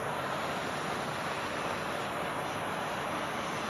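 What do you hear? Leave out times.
Blowtorch flame running steadily against a pressurised two-stroke expansion chamber, heating the dented metal so the air pressure inside (about 60 PSI) pushes the dent out.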